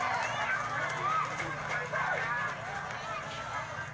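Crowd of spectators shouting and calling out, many voices overlapping and slowly dying down, over a steady low hum.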